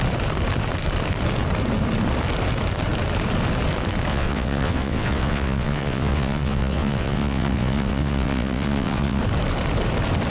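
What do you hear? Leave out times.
Wind buffeting the microphone of a cyclist riding fast downhill: a steady, heavy low rush with no pauses.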